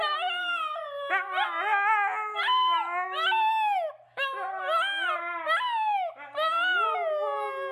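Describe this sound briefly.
Siberian husky puppy howling: about four long, wavering calls in a row, separated by short breaks.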